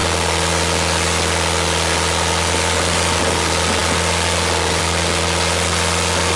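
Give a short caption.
A boat's engine running steadily at speed, with water rushing and spraying along the hull.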